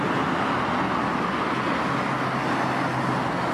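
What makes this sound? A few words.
reversing alarm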